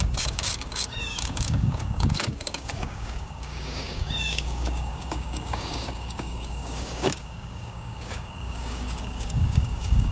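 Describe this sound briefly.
Spin-on oil filter being worked loose by a gloved hand on an ATV engine.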